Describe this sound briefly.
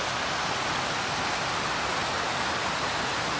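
Shallow rocky stream flowing over stones and small cascades: a steady, even rush of water.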